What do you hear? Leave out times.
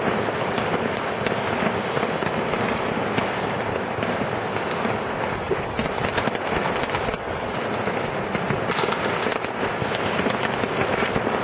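Fireworks and firecrackers going off in a dense, continuous crackle of many bangs and pops.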